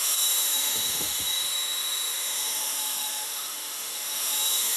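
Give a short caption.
Kadonio cordless stick vacuum running on a rug: a steady high motor whine over rushing air, swelling and dipping as the floor head is pushed back and forth, with a few low thuds.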